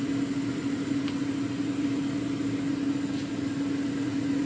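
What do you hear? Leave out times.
Steady machine hum with one strong, unchanging low drone, like an appliance motor running, with a few faint ticks.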